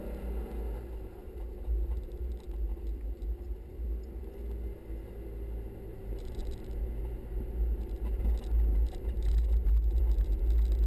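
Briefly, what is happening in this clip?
Four-wheel-drive vehicle driving over soft sand dunes, heard from inside the cabin: the engine runs with a heavy low rumble.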